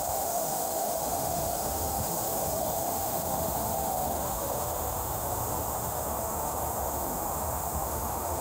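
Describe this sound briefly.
Steady outdoor evening ambience of an insect chorus, with a low rumble of wind or handling on the microphone underneath.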